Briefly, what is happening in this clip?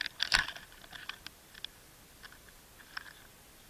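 Irregular bursts of sharp clicks, crackles and scrapes against an underwater camera housing, in four clusters over a steady hiss, as a pike strikes the dead bait in front of the lens.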